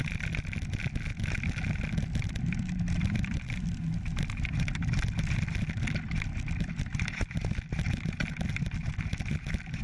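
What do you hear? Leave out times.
Mountain bike descending a rough, rocky stone track: tyres crunching and rattling over loose rock. A constant loud, low rumble of wind and vibration lies under it.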